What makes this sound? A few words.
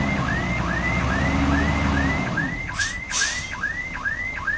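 reversing alarm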